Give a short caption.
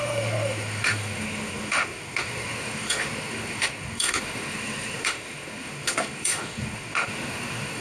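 Chicken feet simmering and sizzling in adobo sauce in a metal pan, a steady hiss.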